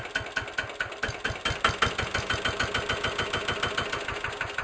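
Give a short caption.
Lister LT1 single-cylinder air-cooled diesel stationary engine running at a slow idle, with a steady chain of exhaust beats.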